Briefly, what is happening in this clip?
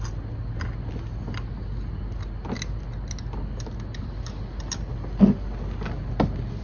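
Scattered light clicks and taps of hands working at a push lawnmower's engine.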